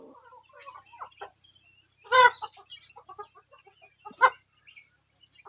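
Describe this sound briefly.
Chickens clucking faintly.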